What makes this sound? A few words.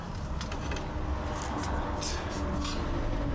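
ratchet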